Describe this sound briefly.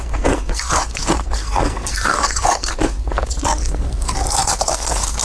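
Hard matcha ice being bitten and chewed close to the microphone.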